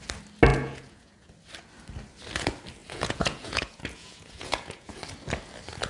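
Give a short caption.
Tarot cards being shuffled and handled by hand.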